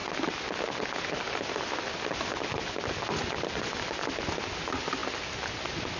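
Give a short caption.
Steady rain falling on puddles and wet, muddy ground, a dense run of small drop impacts.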